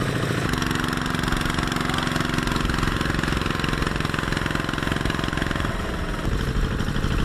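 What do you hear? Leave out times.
Single-cylinder diesel engine of a Kubota two-wheel walking tractor running under load while hauling a trailer of rice sacks through deep mud.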